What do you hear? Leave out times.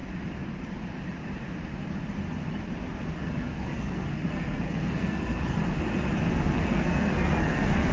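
ChS7 electric locomotive hauling a passenger train rolling in past the platform.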